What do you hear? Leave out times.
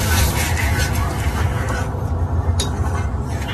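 Light scraping and rustling of hand work at an old toilet's rusted water-supply fitting, over a steady low hum.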